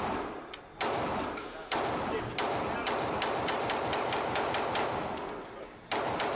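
Pistol shots fired in an indoor firing range, about a dozen and a half in all: a few spaced shots at first, then a fast string of about three a second, a short gap, and more shots near the end. Each crack rings and echoes off the range's walls, filling the gaps between shots.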